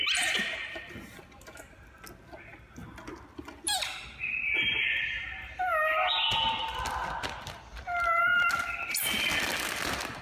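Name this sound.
monkey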